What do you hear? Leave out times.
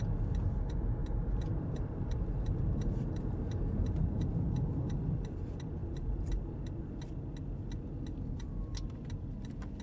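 Inside a moving car: steady engine and road rumble.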